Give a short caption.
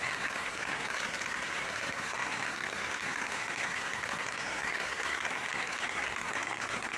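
Steady rain falling, a dense even patter of many small drops.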